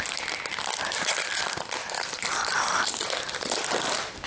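Foil booster-pack wrapper crinkling and crackling in the hands as the cards are pulled out of it, the crackles thinning out near the end.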